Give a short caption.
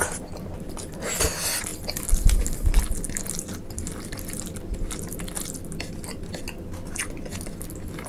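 Close-miked chewing and wet mouth sounds of rice with mashed brinjal bhorta and dal eaten by hand, with soft squishing of fingers mixing the food on the plate. A few louder smacks stand out among the steady run of small clicks.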